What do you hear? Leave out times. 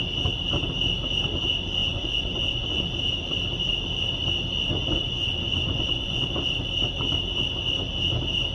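Crickets chirping in a steady, unbroken high-pitched trill.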